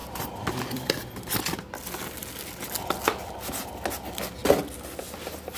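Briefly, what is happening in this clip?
Cardboard box being opened with scissors and by hand: tape tearing, cardboard scraping and flaps pulled in irregular bursts.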